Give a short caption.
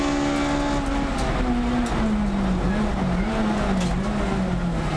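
Citroën Saxo 1.6 race car's four-cylinder engine, heard from inside the cabin, running hard at high revs.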